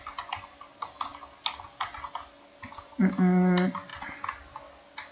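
Computer keyboard typing: a run of uneven key clicks as a command is typed. A little past halfway there is a short, steady hummed "mm" from a person's voice.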